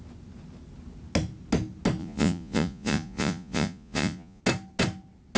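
Small hammer tapping a punch to drive a new groove pin into a KitchenAid stand mixer's planetary shaft: about a dozen light, evenly spaced taps, roughly three a second, starting about a second in.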